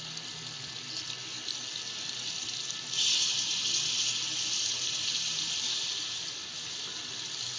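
Chicken, potato and pea curry sizzling in hot oil in a metal pot, a steady hiss that gets suddenly louder about two and a half seconds in and stays strong.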